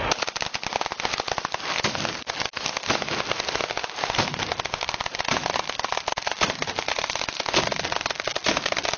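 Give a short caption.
Ground firework battery (batteria alla bolognese) going off: a dense, continuous rumble of blasts.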